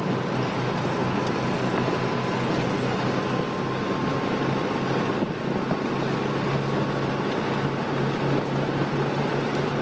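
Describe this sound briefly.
Steady engine and road noise heard from inside a moving vehicle driving a forest road.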